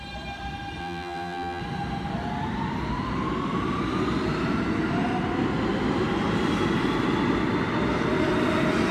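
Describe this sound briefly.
An R160 subway train's electric propulsion accelerating away from a stop.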